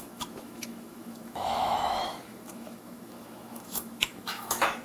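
Close-up eating sounds: a man chewing a mouthful of food with small wet mouth clicks, and one louder mouth sound about two seconds in.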